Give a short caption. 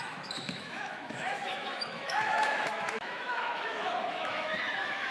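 Basketball crowd in a gymnasium, many voices shouting and cheering over one another, with a basketball bouncing on the hardwood court in the hall's echo.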